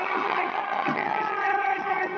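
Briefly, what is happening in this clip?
Crowd cheering and shouting encouragement, many voices at once with long drawn-out yells.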